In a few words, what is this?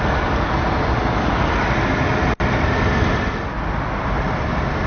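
road traffic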